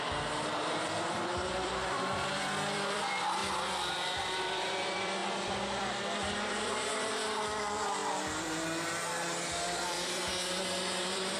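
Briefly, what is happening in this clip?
Several two-stroke junior racing kart engines, their pitch repeatedly rising and falling as the karts lift off and accelerate through the corners, with several engines overlapping.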